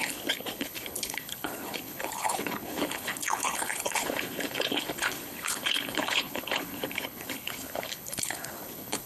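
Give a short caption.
Close-miked eating of cheesy spicy instant noodles and chewy rice cakes: irregular wet chewing, biting and lip-smacking clicks.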